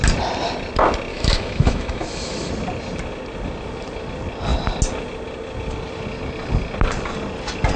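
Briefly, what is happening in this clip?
Irregular light clinks, taps and scrapes of a plastic spoon against a glass jar and a skillet as honey is scraped out and stirred into the sauce.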